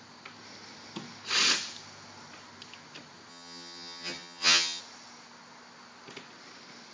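Cordless drill-driver running in two short bursts about three seconds apart, driving screws, each burst preceded by a small click.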